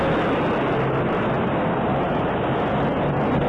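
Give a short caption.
Loud, steady city street traffic noise, with vehicle engines running.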